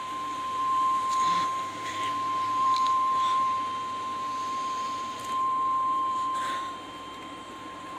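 Emergency Alert System attention signal: a single steady tone just above 1 kHz, played through a television's speaker into a room. It marks the start of a severe thunderstorm warning alert.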